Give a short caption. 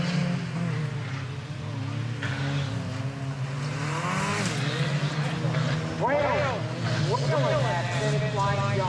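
Several compact pickup truck race engines running and revving hard around a track, their engine note rising and falling over and over as they accelerate and lift off.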